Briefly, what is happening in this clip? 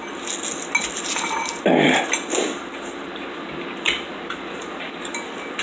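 Cutlery clinking and scraping on dishes during a meal: a metal spoon in a bowl of soup beans and a knife working on a small onion, in scattered small clicks.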